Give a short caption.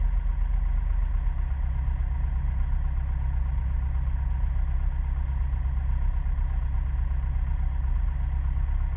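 Single-engine light airplane's piston engine and propeller running steadily at low taxi power.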